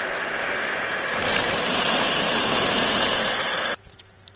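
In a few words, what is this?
drill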